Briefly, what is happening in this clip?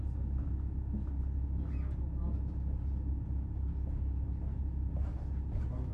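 Interior of an electric commuter train standing at a platform: a steady low rumble from the train's running systems.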